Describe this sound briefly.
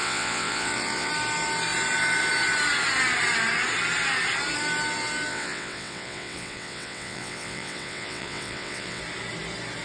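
Oscillating cast saw running as it cuts through a fiberglass arm cast, its motor whine repeatedly dipping in pitch and coming back up as the blade is pressed into the cast.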